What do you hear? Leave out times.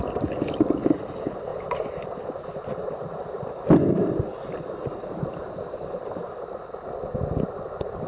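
Underwater audio from a camera submerged in a lake: muffled water noise with scattered knocks and thumps.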